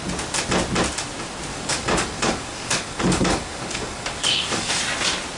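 Dry-erase marker writing on a whiteboard: a string of short, irregular strokes and taps, with a brief high squeak about four seconds in.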